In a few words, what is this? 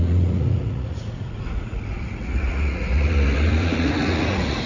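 car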